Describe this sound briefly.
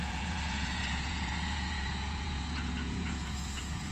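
Hitachi EX120 hydraulic excavator's diesel engine running steadily as the machine works, with a few sharp knocks.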